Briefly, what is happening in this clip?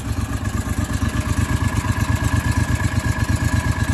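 The Gator's Briggs & Stratton Vanguard engine idling steadily.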